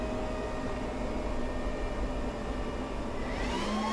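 Apple Xserve G5 powering up: its cooling fans run with a steady rushing whir and a whine. About three and a half seconds in, a second, higher fan whine rises quickly and then slowly sinks in pitch as the fans spin up at start-up.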